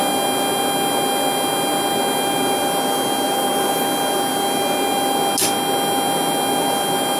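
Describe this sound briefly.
Steady electrical hum with one clear tone from the Decca indicator running on its 400 Hz aircraft supply.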